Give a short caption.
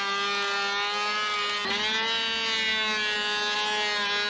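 Corded electric hand planer running while it shaves the underside of a new wooden rub rail.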